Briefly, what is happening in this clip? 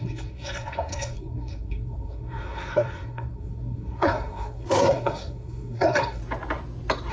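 Evaporated milk pouring from an upturned can into a glass blender jar, with a few sharp knocks and clinks.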